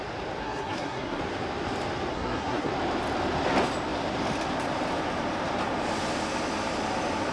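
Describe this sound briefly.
British Rail Class 47 diesel locomotive running slowly.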